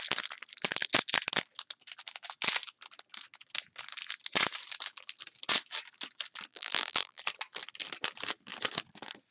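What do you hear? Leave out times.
Foil trading-card pack wrapper being torn open and crinkled in the hands.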